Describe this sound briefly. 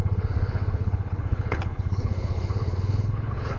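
Motorcycle engines idling with a quick, even pulse.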